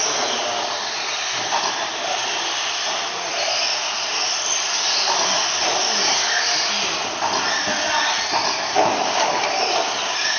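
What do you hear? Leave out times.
Several electric RC stadium trucks racing on a dirt track: their motors whine, rising and falling in pitch as they speed up and slow down, with tyre noise on the dirt. Short knocks come now and then.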